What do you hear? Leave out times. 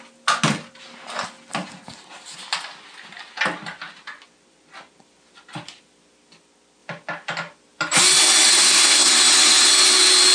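Light knocks and clatter of pine 2x4 framing lumber being handled.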